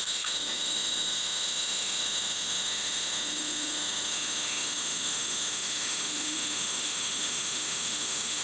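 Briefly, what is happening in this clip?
Steady high hiss of a rainforest insect chorus, with several shrill held tones in it and a few faint ticks.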